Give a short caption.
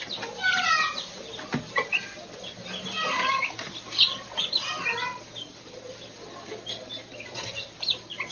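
Month-old kampung chicks (Indonesian native chickens) peeping and clucking, with many short, scattered calls, some gliding in pitch, and a few brief knocks.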